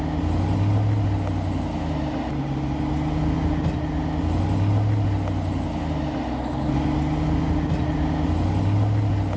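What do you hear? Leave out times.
Ram 1500 TRX's supercharged 6.2-litre V8 running at low speed as the truck crawls over rocks, rising and falling in slow, regular swells. Its tone shifts abruptly several times.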